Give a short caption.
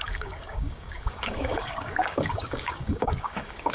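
Canoe paddle strokes: the blade dipping and pulling through the water, with short splashes and drips at irregular intervals.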